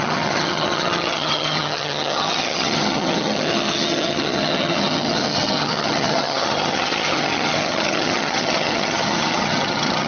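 Honda cadet karts' small single-cylinder four-stroke engines buzzing as the karts lap the circuit, their pitch gliding up and down with throttle and passing, loudest about two and four seconds in.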